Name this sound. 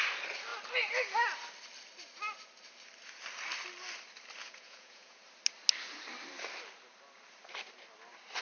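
voice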